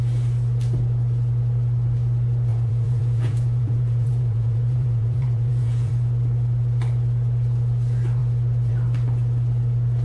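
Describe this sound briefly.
A steady low hum: one unchanging deep tone at an even level throughout, with a few faint clicks over it.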